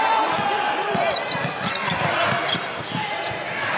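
Basketball dribbled on a hardwood court in a large hall, with repeated bounces, short high sneaker squeaks and a steady crowd murmur.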